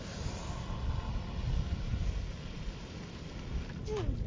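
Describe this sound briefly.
Wind buffeting the microphone in a steady low rumble, over a radio-controlled electric boat running across shallow water. A few brief knocks come through.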